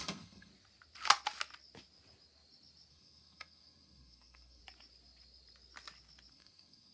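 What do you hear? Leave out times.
Spring-powered toy suction-dart shotgun firing at small plastic targets.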